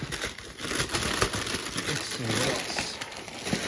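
White packing paper crumpling and rustling as hands dig through it inside a cardboard box, a busy, continuous crackle.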